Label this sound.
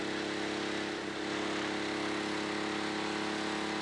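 engine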